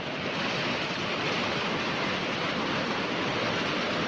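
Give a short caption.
Heavy rain pouring down onto a concrete yard and vegetation, a dense steady hiss.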